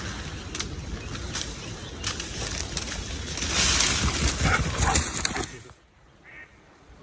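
Wind buffeting the microphone with rustling outdoor noise, louder toward the middle, cutting off suddenly about five and a half seconds in. Near the end a duck starts quacking, short quacks repeated about once a second.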